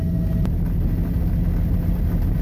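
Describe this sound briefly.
Helicopter in flight heard from inside the cabin: a loud, steady drone of rotor and turbine with a strong low hum.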